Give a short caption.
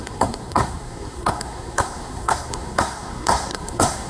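A hammer driving nails into wooden boards.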